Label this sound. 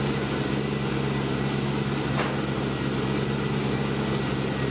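car engine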